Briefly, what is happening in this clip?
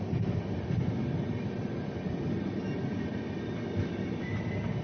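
Passenger train pulling away, heard from an open coach doorway: a continuous rumble of wheels on the rails.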